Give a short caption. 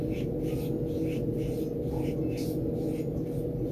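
Watercolor brush strokes on wet rough cotton paper.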